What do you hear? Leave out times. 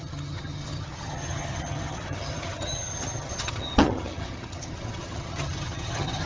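Steady low rumble of road traffic.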